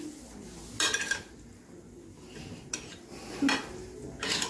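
Metal spoon clinking against a ceramic bowl while mixing a salad: a few sharp, scattered clinks, the loudest about a second in.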